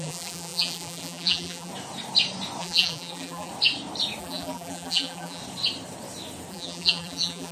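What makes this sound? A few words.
bird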